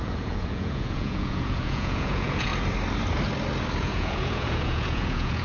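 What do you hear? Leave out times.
Street traffic: a steady rumble of vehicle engines and tyres. Late on, one nearby engine's pitch climbs as it draws near or speeds up.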